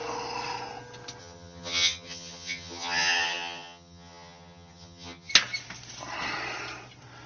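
A 16-inch round sheet-metal Belimo damper being handled and shifted. It gives a metallic knock at the start that leaves a ringing tone for a few seconds, then scrapes and rattles, with a sharp click a little past halfway.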